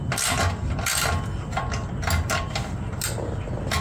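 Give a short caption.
Hand tools working a metal exhaust clamp on a motorcycle link pipe: short runs of sharp mechanical clicks, with pauses between runs.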